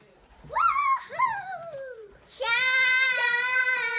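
Young girls' voices: a wavering, sliding call in the first half, then a long, loud, held high shout. Small hanging bells tinkle faintly near the start.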